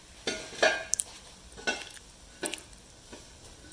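Cast aluminium bellhousing knocking and clinking against the AX15 transmission case as it is fitted over the alignment dowel pins: about six short metallic knocks spread over a few seconds.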